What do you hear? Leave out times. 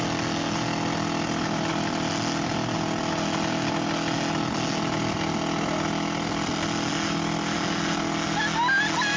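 Engines of small four-cylinder demolition derby cars running together in a steady, loud drone.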